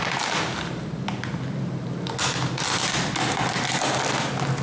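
Crinkling and crackling of a plastic bubble-wrap bag being handled and lifted from a cardboard box: a short spell at first, then a louder, longer one from about two and a half seconds in.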